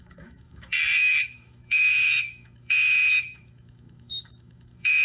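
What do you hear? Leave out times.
Gentex Commander 2 mechanical fire-alarm horn sounding the code-3 temporal pattern.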